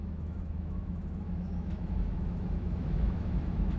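A steady low mechanical hum with a faint hiss, holding even throughout, with no distinct sound from the glue being dabbed.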